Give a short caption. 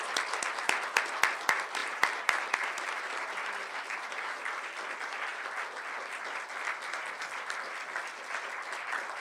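Audience applauding: a dense, steady round of clapping.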